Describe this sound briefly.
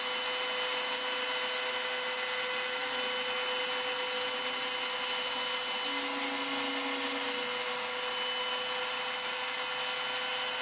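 3-axis CNC milling machine cutting aluminium 6061 with an end mill while contouring: a steady high whine over a constant cutting hiss.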